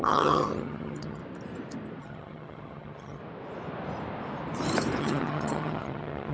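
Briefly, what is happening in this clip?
Live sound of a climber on granite.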